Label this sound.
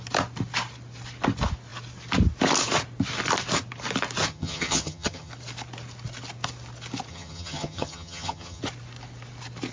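slime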